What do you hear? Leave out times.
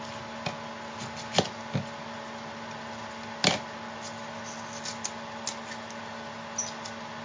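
Irregular sharp knocks and clatters of a knife and plastic cutting board as a red onion is peeled and cut.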